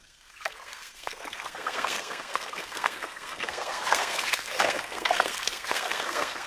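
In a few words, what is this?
water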